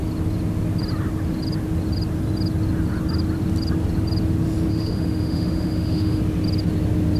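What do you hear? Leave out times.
Steady low rumble of jet aircraft engines from the nearby airport.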